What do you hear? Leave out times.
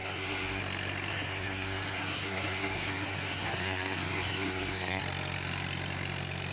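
Massey Ferguson 1035 DI tractor's three-cylinder diesel engine running steadily under load as its cage wheels churn through flooded paddy mud.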